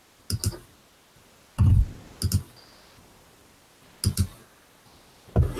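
A handful of faint, short clicks, about six spread over several seconds, from a computer being operated to move to another page. Otherwise near silence.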